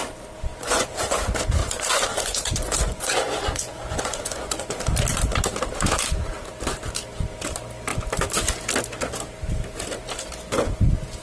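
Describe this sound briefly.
Thin clear plastic blister tray crackling and clicking irregularly as a toy action figure and its plastic parts are pried out and handled.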